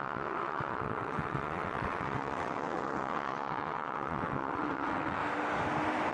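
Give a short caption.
Jet airliner engines: a Boeing 737 running on the runway with wind buffeting the microphone.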